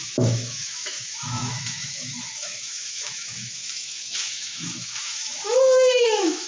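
Sliced beef sizzling on the hot top plate of an electric raclette grill, a steady high hiss. A sharp clink of cutlery about half a second in, and a short vocal sound near the end.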